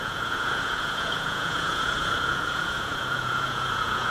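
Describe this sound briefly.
Motorcycle riding slowly through heavy traffic: a steady rush of wind and road noise with a high, steady whine over it, and the engine running low underneath.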